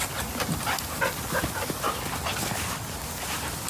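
Dogs panting, with scattered light clicks throughout.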